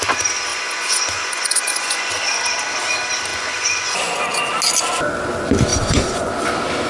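Scattered light clicks and taps of carbon-fibre drone frame parts and small hardware being handled and set down on a desk mat. The sharpest knock comes about six seconds in.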